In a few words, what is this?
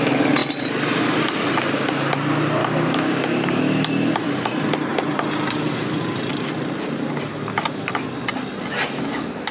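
hammer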